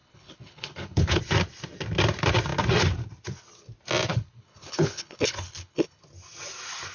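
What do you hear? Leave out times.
Cardboard packaging being opened and unpacked by hand: irregular bursts of cardboard scraping, rustling and tearing.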